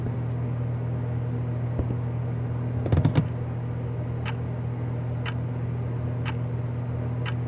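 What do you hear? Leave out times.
Steady low hum.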